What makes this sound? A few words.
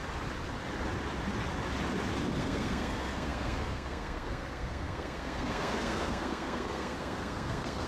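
ocean waves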